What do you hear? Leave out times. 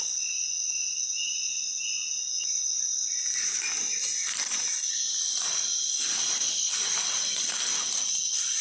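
Rainforest insect chorus.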